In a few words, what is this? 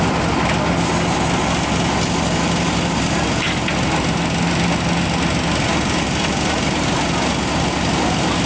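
diesel locomotive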